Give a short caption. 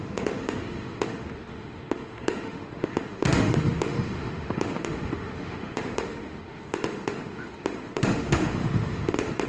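Aerial fireworks shells bursting overhead: an irregular run of sharp bangs and cracks.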